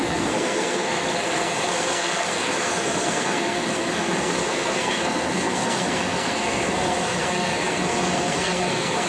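Covered hopper cars of a freight grain train rolling past close by: a steady, unbroken noise of steel wheels on the rails, with a few faint steady ringing tones in it.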